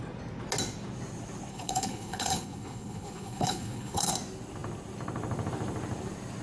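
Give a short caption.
Handling noises on a lab bench.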